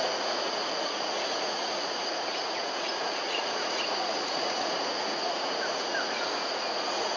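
Steady outdoor ambience: insects trilling in several steady high tones over an even hiss, with a few faint short chirps.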